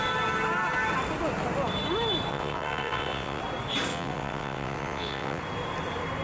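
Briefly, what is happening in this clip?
Busy street traffic.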